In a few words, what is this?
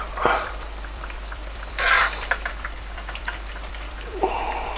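dishes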